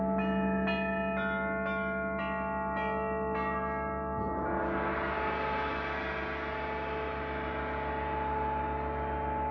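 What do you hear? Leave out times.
Large suspended gong played with a soft felt mallet.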